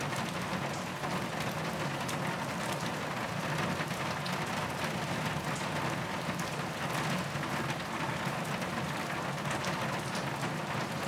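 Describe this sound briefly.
Steady rain falling on hard brick paving: a dense, even hiss of drop hits.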